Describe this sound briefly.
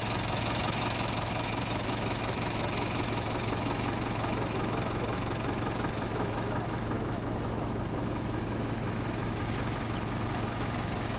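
A fishing boat's engine idling steadily alongside, a constant low hum.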